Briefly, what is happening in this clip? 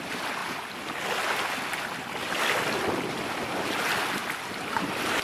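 Wind blowing over the microphone along with lapping water, an even rushing noise that swells and eases.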